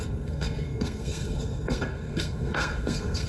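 Wooden spoon scraping through dry flour in a stainless steel mixing bowl, with hands rubbing in the flour. Two sharper knocks of the spoon against the bowl come about one and a half and two and a half seconds in.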